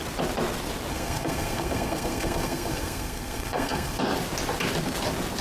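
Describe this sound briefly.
Phillips screwdriver backing out a light switch's metal mounting screws and the switch being worked loose in a metal electrical box: scattered small clicks, knocks and scrapes.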